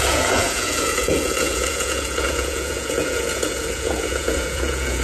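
Wedge clams (arselle) cooking in oil and white wine in a covered frying pan: a steady sizzle with a few light ticks. The clams are steaming open under the lid.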